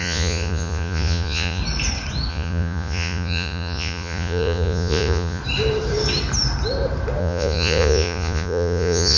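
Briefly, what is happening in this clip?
Several wild birds singing and chirping among trees.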